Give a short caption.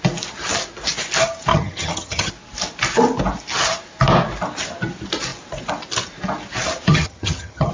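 Hands kneading a stiff coarse-semolina and flour bread dough in a glazed earthenware kneading dish: irregular pressing, slapping and rubbing thumps.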